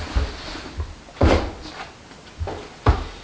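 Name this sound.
objects on table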